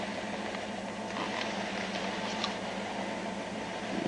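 Steady low mechanical hum with hiss, and a brief louder rustle just before the end.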